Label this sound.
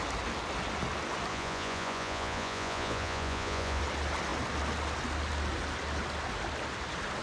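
stream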